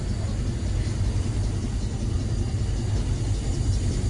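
Steady low rumble aboard the steamship DS Spiez underway, from its running machinery and hull, with no distinct strokes or rhythm.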